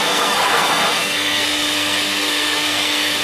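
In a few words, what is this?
vacuum cleaner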